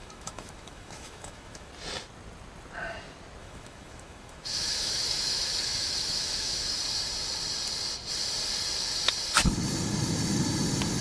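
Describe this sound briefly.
Primus gas camping stove.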